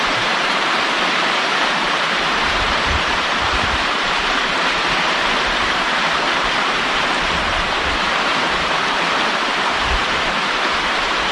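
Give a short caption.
Wind on the microphone: a steady rushing hiss with irregular low buffets that come and go.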